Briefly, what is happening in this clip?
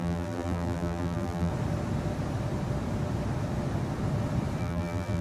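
Steady low rumble and hum of car-plant machinery at a paint-shop dip-coating tank, with a faint steady tone throughout.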